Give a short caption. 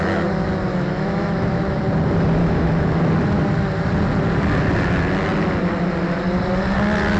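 Steady, loud hum of a small aircraft's motor and propeller heard from on board, its pitch wavering slightly up and down.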